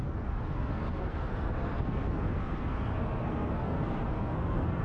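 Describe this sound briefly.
Car driving at highway speed: steady road, tyre and wind noise with a low rumble.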